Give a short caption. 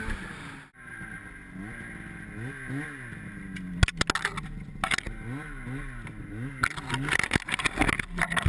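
Two-stroke Ski-Doo snowmobile engine revving up and down again and again.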